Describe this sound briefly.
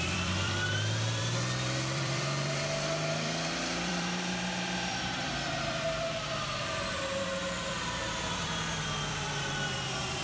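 Dodge Ram pickup running on a chassis dyno, engine and drivetrain turning the rollers. The pitch dips.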